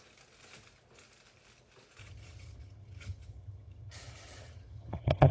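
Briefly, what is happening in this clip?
Aluminium foil crinkling faintly as it is handled.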